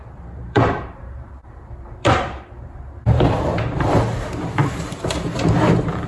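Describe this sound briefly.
Three hard objects, a Ka-bar knife, a fire steel and a sharpening stone, set down one after another on a cutting mat.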